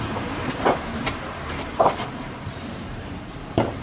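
A wooden rolling pin rolling a stack of dumpling wrappers thin on a bamboo cutting board, with three short knocks: about a second in, about two seconds in, and near the end.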